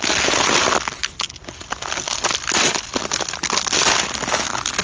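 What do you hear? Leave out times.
Hiking boots crunching across grass glazed with freezing-rain ice, the frozen blades crackling and breaking under each step, step after step.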